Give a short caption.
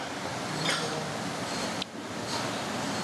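Steady rushing background noise of a busy open-fronted eatery, like fan and street noise blended together.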